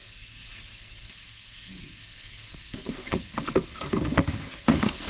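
Cardboard box rustling and light knocks as a new thermostat housing is handled over it, starting about three seconds in, over a steady faint hiss.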